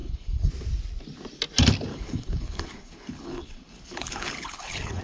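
Water slapping and knocking against a small boat in uneven bursts, with a louder splash-like burst about one and a half seconds in.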